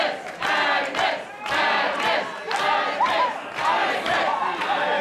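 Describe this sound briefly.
Audience cheering and yelling, with long whoops and shouts from many voices.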